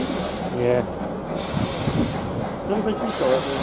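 Indistinct voices of people chatting on a station platform, heard in short snatches over a steady background hiss of station noise.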